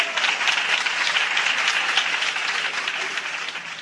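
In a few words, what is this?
applause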